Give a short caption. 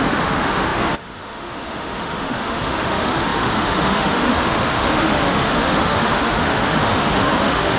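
Fast mountain river rushing over rocks and cobbles: a loud, steady rush of water.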